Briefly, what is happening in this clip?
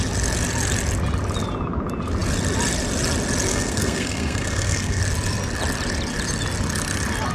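Spinning reel being cranked to bring in a hooked trout, over a steady background rumble and hiss.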